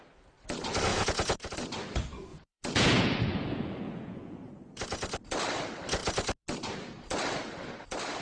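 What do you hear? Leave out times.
Film soundtrack of automatic rifle fire in rapid bursts, with single shots between them.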